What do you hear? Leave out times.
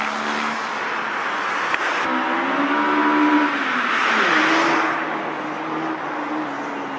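Classic Fiat 500's air-cooled two-cylinder engine revving through a gymkhana run, its pitch rising and falling with each burst of throttle and gear change.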